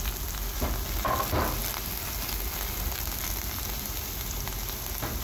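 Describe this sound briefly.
Diced onion and red pepper sizzling in a hot cast-iron pan, a steady hiss with a few knocks.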